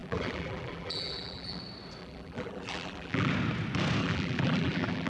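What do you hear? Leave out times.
A basketball bouncing and thudding again and again on a hardwood gym floor, echoing through the large hall.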